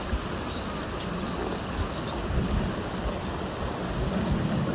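Riverside ambience: a steady hiss of flowing river water. About a second in, a bird gives a quick run of about seven short, high notes.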